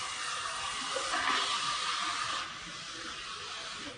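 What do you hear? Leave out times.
Ecovacs Deebot X2 Omni robot vacuum running as it drives across a tile floor, a steady whirring hiss.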